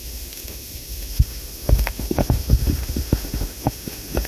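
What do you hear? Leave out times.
Outdoor ambience of irregular crackling and sharp ticks with scattered low thumps over a steady hiss.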